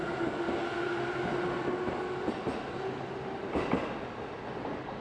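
JR East E257-series electric train pulling away along the platform: a steady motor whine over wheel-and-rail running noise, slowly fading, with a few sharp clacks of wheels over rail joints about four seconds in.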